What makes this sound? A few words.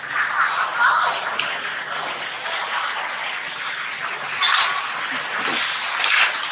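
bird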